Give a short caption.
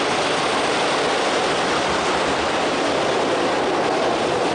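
Freight train of autorack cars rolling past, its steel wheels running on the rails in a steady, unbroken noise.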